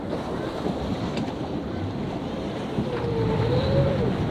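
Tour speedboat engines running nearby, under wind noise on the microphone and lapping water. A tone wavers up and down about three seconds in.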